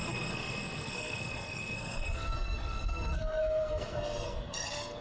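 R160 subway train pulling away, its wheels squealing in steady high tones over the rumble of wheels on rail. The rumble is heaviest about midway, and there is a brief sharper screech near the end.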